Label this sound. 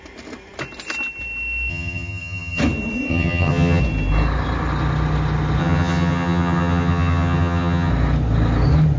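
diesel engine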